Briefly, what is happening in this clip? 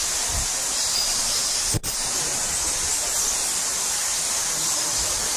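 Steady rushing of falling water.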